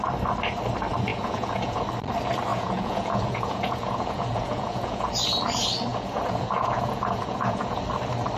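Fish and vegetable broth simmering in a pan: steady bubbling with many small pops, and a couple of brief hissy bursts near the middle and near the end.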